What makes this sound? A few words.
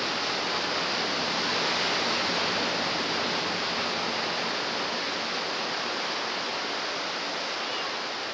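ocean surf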